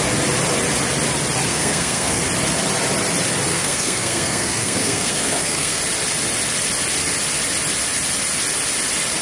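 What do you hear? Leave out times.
Waterfall: water falling in many streams and drips down a mossy rock face and splashing into a pool, a steady rush of water.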